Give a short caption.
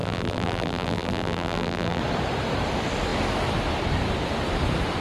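Floodwater rushing steadily through a lake's sluice gate and over its weirs.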